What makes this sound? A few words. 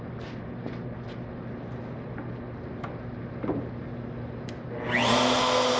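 router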